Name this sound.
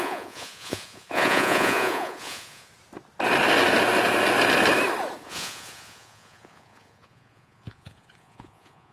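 pole saw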